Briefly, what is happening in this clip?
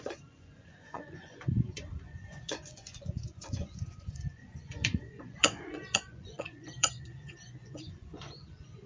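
Scattered light clicks and taps of a spoon against a plate and sauce bowl as food is served onto rice.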